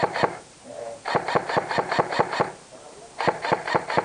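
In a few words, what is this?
airsoft gun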